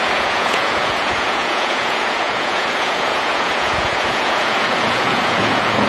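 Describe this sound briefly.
Steady rain falling, a continuous even hiss.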